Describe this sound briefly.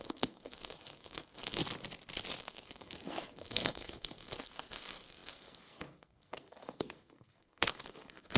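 Plastic shrink wrap on a sealed trading-card box being slit with a box cutter and pulled off, crinkling and tearing in irregular bursts.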